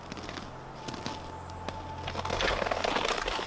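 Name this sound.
footsteps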